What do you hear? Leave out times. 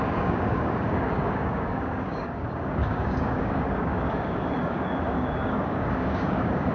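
Steady background din of a busy airport terminal hall, with indistinct voices in the distance.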